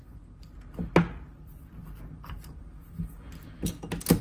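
Small clicks and knocks of nail-stamping tools, a clear plastic jelly stamper and a metal stamping plate, being handled and set down on a table: one sharp knock about a second in, then a quick run of clicks near the end.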